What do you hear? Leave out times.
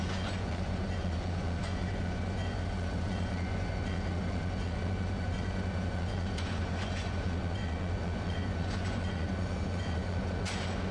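Six-axle FEC diesel-electric locomotive running close by, a steady low engine drone throughout, with a few sharp metallic knocks now and then.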